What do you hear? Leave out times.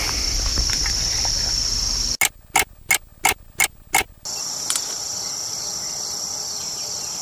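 Steady high-pitched chorus of crickets and other insects, with a few dull thumps from footsteps and handling in the grass.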